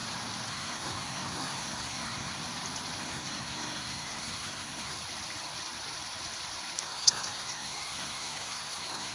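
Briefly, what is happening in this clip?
Steady outdoor background hiss with no voice.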